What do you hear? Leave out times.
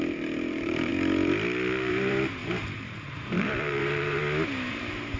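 Motocross machine's engine heard from on board, revving up through the gears and falling back over and over as it is ridden round a dirt track.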